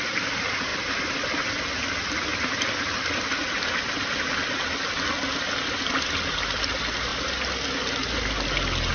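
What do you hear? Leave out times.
Small waterfall's water rushing steadily.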